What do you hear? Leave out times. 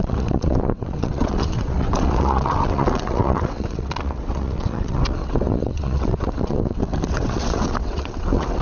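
Mountain bike riding down a dry, dusty dirt trail: steady tyre noise on the dirt, with the bike rattling and knocking over the bumps and wind on the camera microphone.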